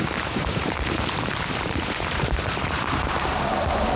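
Steady rain, with many separate drops striking a hard surface close by; one hit about two and a half seconds in stands out louder than the rest.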